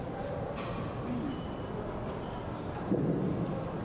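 Steady rushing noise of a gym's large ceiling fans blowing, with a few faint clinks and a brief louder sound about three seconds in.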